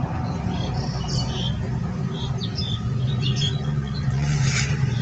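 Small birds chirping in short, scattered high calls over a steady low hum.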